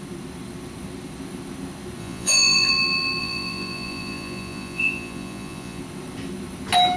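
A single bell-like ding rings out and fades over about two seconds, over the steady low hum of a train. A few seconds later come a quick cluster of clunks and clicks.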